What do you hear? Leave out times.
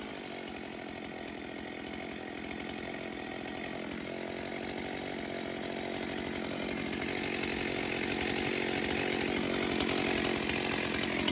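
Husqvarna 61 chainsaw's two-stroke engine idling.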